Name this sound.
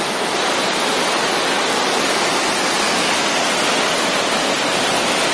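waterfall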